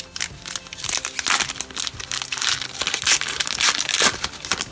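Foil hockey card pack wrappers crinkling and tearing as they are pulled open by hand: a run of sharp crackles with several louder rips in the second half.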